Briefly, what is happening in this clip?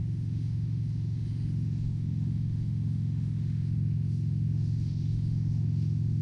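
A steady low hum like a running engine, with several pitches stacked together, runs throughout.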